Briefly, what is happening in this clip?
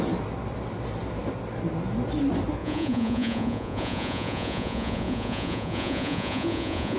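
Kitchen handling sounds at the counter: rustling and light clatter.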